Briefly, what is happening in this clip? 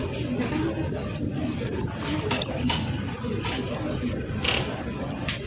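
Mantenan songbird singing a quick, irregular run of short, high, downward-slurred chirps.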